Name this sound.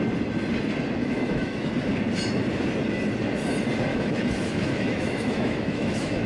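freight train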